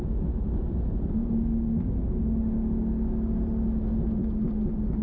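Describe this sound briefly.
Car engine heard from inside the cabin while driving on track: it holds a steady note.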